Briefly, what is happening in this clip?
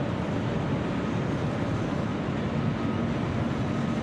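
Steady din of heavy machinery on a construction site.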